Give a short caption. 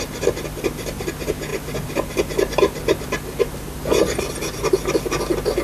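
Alcohol-soaked cotton swab scrubbing flux residue off the bare chip pads of a circuit board.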